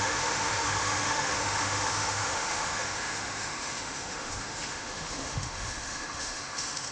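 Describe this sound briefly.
Water gushing steadily from the taps of a newly opened well, with people's voices in the background.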